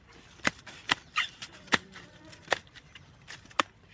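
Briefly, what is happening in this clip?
A short-handled hoe chopping into the soft stem of a papaya plant near the ground. There are about eight sharp chops at uneven intervals, with softer rustling noises between them.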